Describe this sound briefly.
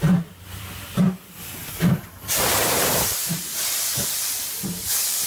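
C11 steam tank locomotive pulling out.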